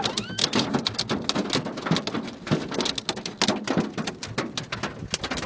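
Dime- to quarter-size hailstones pelting a car's roof and windows, heard from inside the cabin: a dense, irregular clatter of sharp hits.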